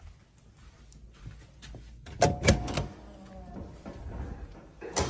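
Metal door hardware clacking: two or three loud latch clacks with a short metallic ring about two and a half seconds in, then another sharp clack near the end as a stairwell door's push bar is pressed.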